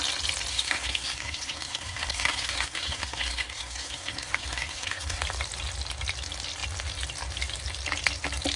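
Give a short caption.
Food frying in hot oil.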